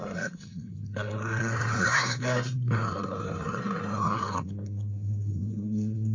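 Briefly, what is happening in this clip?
Pit bull puppies growling while they eat together from one food bowl.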